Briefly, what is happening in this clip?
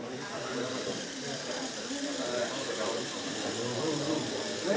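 Murmur of several people talking in a room, over a steady high whir from a small electric motor.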